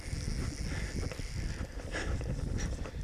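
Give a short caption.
Wind buffeting the camera microphone: a loud, uneven low rumble.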